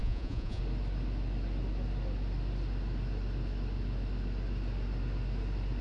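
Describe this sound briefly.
A large engine running steadily with a constant low hum.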